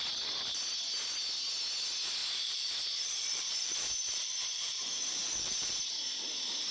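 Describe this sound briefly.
Handheld angle grinder running continuously against the edge of a stone slab, a steady high-pitched grinding whine.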